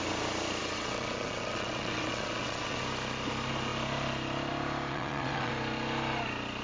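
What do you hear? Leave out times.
Quad ATV engine running under changing throttle, its pitch rising and falling as it rides, heard from on board the moving quad.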